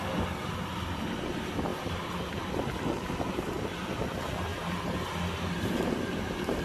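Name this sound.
combine harvester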